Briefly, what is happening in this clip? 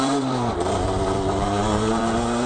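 Gilera SMT supermoto's small two-stroke engine running under way.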